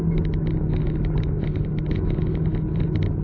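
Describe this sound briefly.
Textron Havoc X UTV engine running while driving on a dirt trail.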